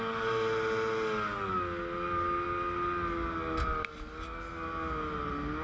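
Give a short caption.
Racing hydroplane's engine heard from on board, revving as the boat pulls away.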